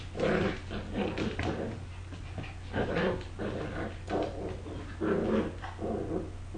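A Labrador and a Border Collie puppy play-wrestling, with a run of short play growls, about eight in all. A steady low hum runs underneath.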